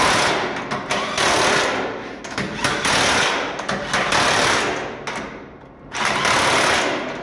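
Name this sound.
impact wrench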